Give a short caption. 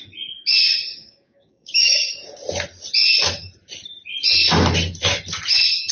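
Kitchen knife cutting through a frozen whole chicken at the wing joint on a plastic cutting board.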